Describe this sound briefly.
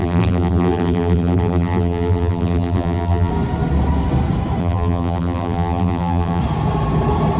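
Kawasaki C151 MRT train pulling away and gathering speed, with the traction-motor whine climbing in pitch over a loud, steady rumble of wheels on rail. Its wheels thump as they roll, which the uploader takes for severe wheel flats on this car.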